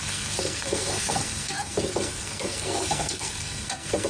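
Cherry tomatoes, onion and garlic sizzling in butter in a wok while a spatula stirs and scrapes them round the pan, with a few sharp clicks.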